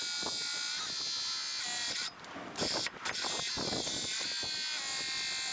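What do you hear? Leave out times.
Porter-Cable cordless drill running in reverse, spinning a reel mower's blade reel against its bedknife coated with lapping compound: a steady high whine with a scraping hiss as the blades are back-lapped sharp.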